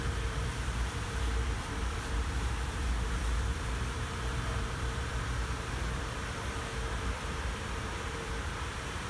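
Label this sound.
mechanical hum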